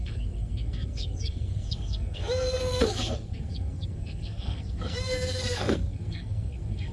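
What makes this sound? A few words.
animal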